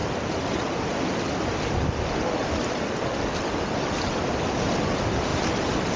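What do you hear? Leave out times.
Shallow surf washing over a sandy shore and around wading feet, a steady rushing wash, with wind buffeting the microphone.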